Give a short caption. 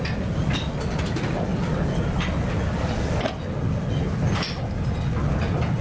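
Gym ambience: a steady low rumble with scattered short metallic clinks and clanks of weight equipment.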